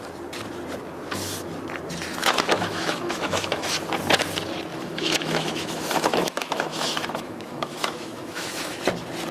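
Wrapping paper rustling and crinkling as it is folded and creased around a gift box, in irregular crackles that come thickest in the middle.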